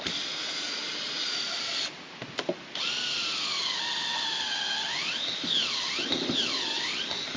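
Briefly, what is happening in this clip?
Cordless drill boring through the wooden bridge deck boards, its motor speed rising and falling under load and stopping and starting several times.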